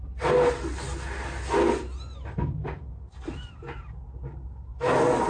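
Young kittens mewing: several short, high-pitched mews that rise and fall, with two brief louder noisy sounds about half a second and one and a half seconds in. A steady hiss starts about four and a half seconds in.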